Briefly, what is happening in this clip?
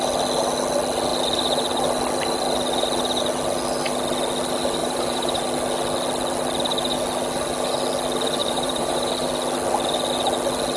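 Steady night chorus of frogs and insects, with high chirping that repeats throughout over a constant low drone.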